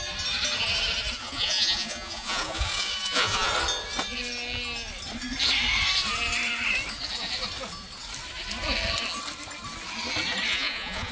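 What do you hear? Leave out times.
A herd of goats bleating, many overlapping calls one after another.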